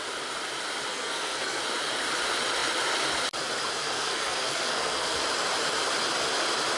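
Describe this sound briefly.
Water of a clear mountain stream rushing steadily over a small cascade of rock ledges.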